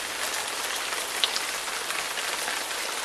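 Steady rain-like hiss with a few faint scattered ticks, laid over the logo intro; it starts and stops abruptly.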